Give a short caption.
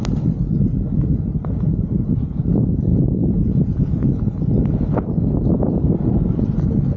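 Wind buffeting a helmet-mounted camera's microphone as the skier moves down a groomed ski run: a steady low rumble, with a few faint sharp clicks scattered through it.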